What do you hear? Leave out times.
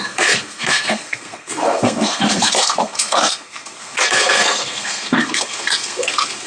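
Handling noise: rustling and shuffling of objects being moved about, with several sharp knocks along the way.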